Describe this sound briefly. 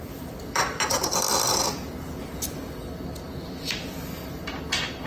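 Light clicks and rattles of the Nest Cam's plastic housing parts being handled and set down on a desk.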